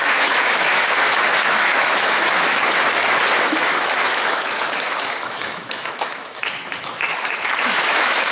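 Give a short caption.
Audience applauding.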